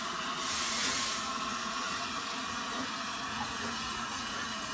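Steam locomotive and its coaches passing close by, running steadily with steam hissing, and a louder rush of hiss about a second in.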